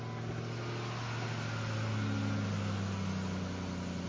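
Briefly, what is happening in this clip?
Ford F-150 5.4-litre V8 cold-starting.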